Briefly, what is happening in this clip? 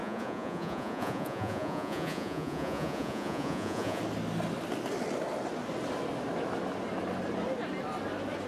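City street ambience: a steady hum of traffic.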